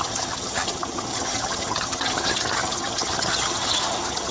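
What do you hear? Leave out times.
Oxtail stew sauce bubbling in a pot as it comes to a boil, with scattered small pops.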